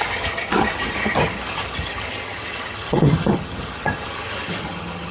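A cricket chirping steadily, about two short high chirps a second, with a few sharp knocks and heavier thuds against a wooden cutting board as a slab of set maize-meal pap is laid on it and a knife is handled.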